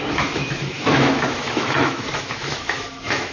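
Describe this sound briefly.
Irregular knocks and clunks of hard plastic as the filter cartridges, housing and fittings of an under-sink RO water purifier are handled and set down.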